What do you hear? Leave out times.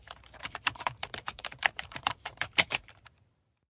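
Typing on a laptop keyboard.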